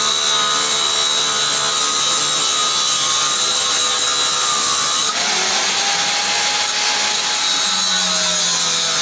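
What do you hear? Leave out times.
Angle grinder's cutting disc grinding through steel plate: a continuous loud, harsh grinding.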